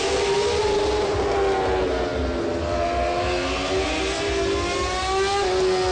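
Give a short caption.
Racing motorcycle engines screaming at high revs, their pitch climbing and dipping with throttle and gear changes.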